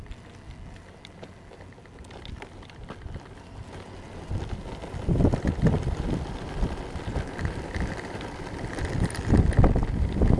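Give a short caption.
An electric skateboard riding on rough asphalt, its uncovered belt-drive motor assembly giving the rattle the rider is trying to document. The wheel and drive noise.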